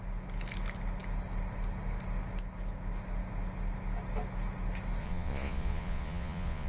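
Steady low rumble and hum of a passenger train running, heard from inside the carriage, with a few faint clicks over it.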